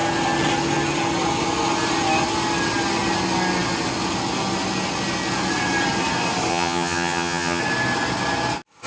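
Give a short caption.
Sawmill machinery running steadily.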